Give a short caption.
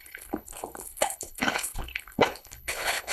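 Close-miked eating sounds.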